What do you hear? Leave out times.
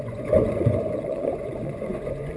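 Muffled underwater sound heard through a sealed camera housing: irregular low rumbling and sloshing of water moving against the case, with a few louder thumps.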